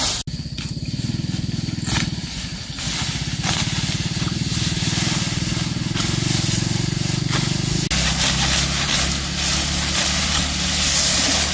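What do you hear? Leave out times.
Dry grass leaves rustling and crackling as they are cut and handled, with many short crisp snaps and a low steady hum underneath.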